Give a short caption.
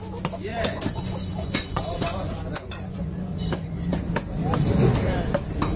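A butcher's cleaver chopping beef on a wooden log chopping block: a run of irregular sharp knocks, with voices in the background.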